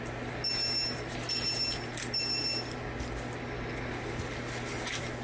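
Steady low room hum with a few faint ticks of small precision hex drivers on the metal ring of a surgical microscope observer tube, and three short faint high beeps in the first few seconds.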